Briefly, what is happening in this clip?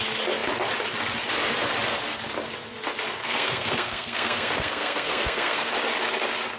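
Bissell upright vacuum cleaner running on carpet.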